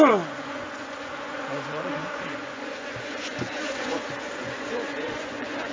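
Honeybees buzzing steadily in numbers around an opened hive, a dense wavering hum. A brief louder sound falls steeply in pitch at the very start.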